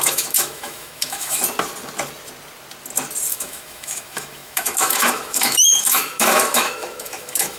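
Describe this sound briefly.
Green-cheeked conure shoving and pecking a pinecone across the wire floor grate of its cage: an irregular series of clicks, knocks and rattles.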